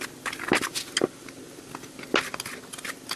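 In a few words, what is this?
power tool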